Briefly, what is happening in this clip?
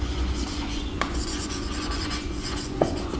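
Marker pen writing on a whiteboard: faint rubbing strokes with a couple of light taps of the tip.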